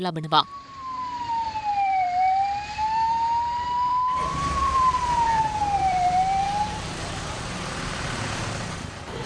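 Ambulance siren in a slow wail, the pitch falling and rising over about four seconds per cycle, over low vehicle noise. It stops a little after halfway. A brief stretch of narration speech comes at the start.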